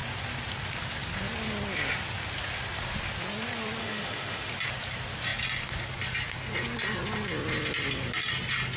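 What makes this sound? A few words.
cat licking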